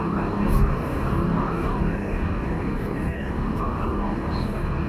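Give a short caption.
Street traffic ambience: a steady wash of road noise.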